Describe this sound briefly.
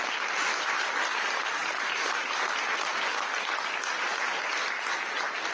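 Audience applauding.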